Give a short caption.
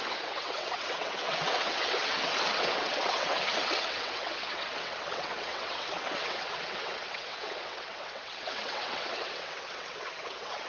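Small waves washing onto a pebble beach.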